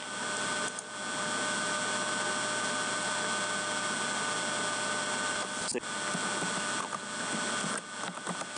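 Loud steady hiss and hum with several high steady whining tones: the noise floor of a poor audio recording setup. A sharp click comes about five and a half seconds in.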